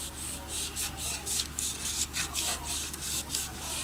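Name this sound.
cloth rubbing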